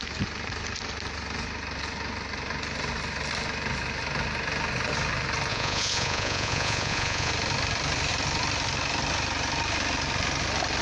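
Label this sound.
jeep engine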